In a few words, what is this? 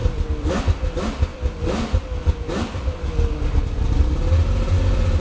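snowmobile engine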